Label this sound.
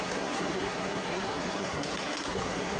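hand tools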